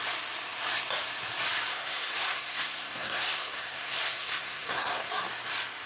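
Shredded cabbage and tomato being stirred and tossed with a metal spoon in a hot pot, frying with a sizzle, the spoon scraping the pot in repeated strokes. There is one sharp clink about a second in.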